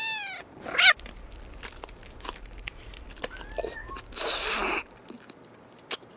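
A cat meowing: one long meow that rises and falls, then a shorter, sharper one right after. Scattered small clicks follow, with a brief rush of noise about four seconds in.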